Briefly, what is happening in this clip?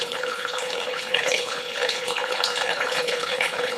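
Sawyer Mini water filter, gravity-fed from a squeeze pouch without squeezing, running a thin, steady stream of filtered water into a plastic cup. A steady hum sits underneath.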